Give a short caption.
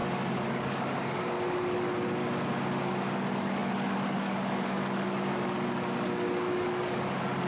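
SDMO diesel generator set just after starting.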